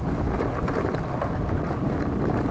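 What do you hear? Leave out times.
Giant Talon 3 hardtail mountain bike being ridden on a trail: a steady rush of tyre and wind noise on the microphone, with scattered clicks and rattles from the bike.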